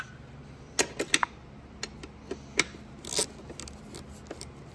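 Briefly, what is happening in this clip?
Hand ratchet with a long extension and 10 mm socket loosening a bolt on a Tohatsu 30D outboard's cover, its pawl giving runs of sharp clicks as the handle swings back and forth, over a steady low hum.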